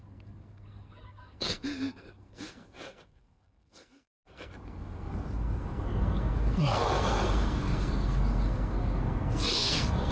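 A few faint breaths in near silence, then a steady low outdoor ambience fades in. A heavy sigh comes about seven seconds in and another breathy exhale near ten seconds.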